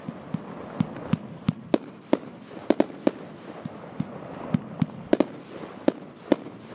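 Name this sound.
fireworks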